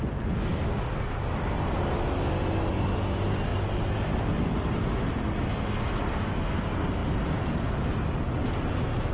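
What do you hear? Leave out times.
Motorbike engine running while riding along a road, its note rising and falling with the throttle, under steady wind rush on the microphone.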